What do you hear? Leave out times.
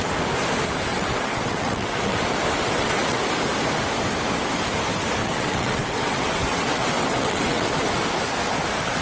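Lake Superior waves washing and splashing against a rocky shore in a steady rush, with strong wind buffeting the microphone.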